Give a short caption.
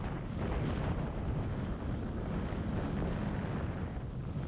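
Wind buffeting the microphone of a body-mounted camera on a moving skier, with skis scraping over the snow.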